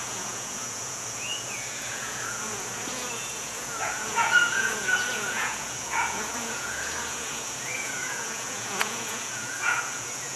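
Honeybee colony clustered in a hollow cavity nest, buzzing steadily. Short gliding chirps sound over the buzz, the loudest bunch of them about three and a half to five and a half seconds in.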